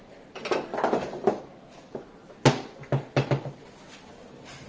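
Foosball play on a JX 125 table: the hard ball knocked about by the rod figures, with clacks of rods and ball. A single loud sharp hit comes a little before the midpoint, followed by a quick run of four knocks.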